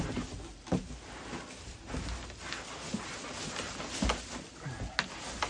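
Packaging being handled: rustling plastic bag and irregular knocks and scrapes of a cardboard box as a boxed 3D printer is unpacked.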